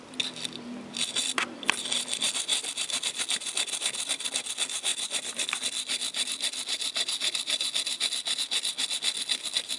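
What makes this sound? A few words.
brush scrubbing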